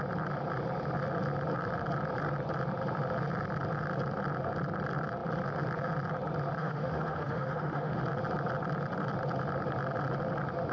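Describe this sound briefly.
Steady rushing wind and road noise on a handlebar-mounted action camera's microphone as a road bike descends at about 35–38 km/h.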